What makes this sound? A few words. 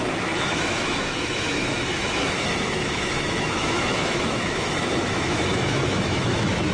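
freight train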